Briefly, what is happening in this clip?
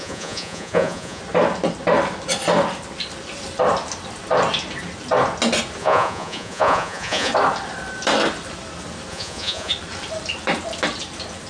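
Metal spatula scraping and knocking against a wok while stirring bananas frying in oil.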